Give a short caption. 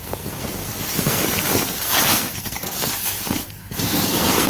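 Hands stirring shredded paper into moist compost in a plastic worm bin, making irregular rustling and crunching, with wind rumbling on the microphone underneath.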